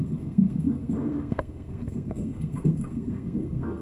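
A dog playing close by: irregular short low grunting and huffing noises with scuffles, a couple of breathy snorts and a sharp click about one and a half seconds in.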